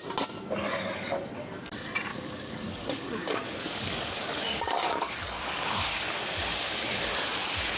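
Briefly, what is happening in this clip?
Cucumber curry sizzling in a pot as it is stirred with a metal spatula: a few sharp clinks of the spatula on the pot early on.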